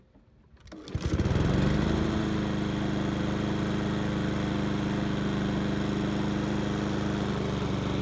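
Honda GCV160 single-cylinder mower engine on a Husqvarna HU700H starting about half a second in and settling into a steady, even run. It runs smoothly after a carburetor cleaning.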